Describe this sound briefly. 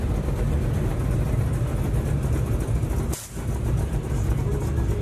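Engines of lowered classic Chevrolet trucks running as they roll past slowly, a steady low exhaust drone.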